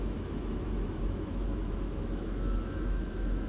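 Automatic car wash running, heard from inside the car's cabin: a steady low rumble with a hiss over it. A faint thin hum joins about two and a half seconds in.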